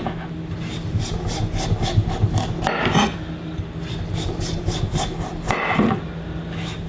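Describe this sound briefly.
Chef's knife shaving the skin off an upright butternut squash in slow downward strokes.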